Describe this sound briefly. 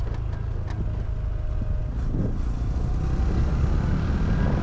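Honda CT125 Hunter Cub's air-cooled single-cylinder four-stroke engine running on the move, its pitch rising and falling several times as the bike speeds up and slows, over a steady rush of wind and road noise.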